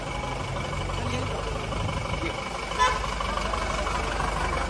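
A small truck's engine running steadily at low speed as it moves along, with a brief shouted call about two and a half seconds in.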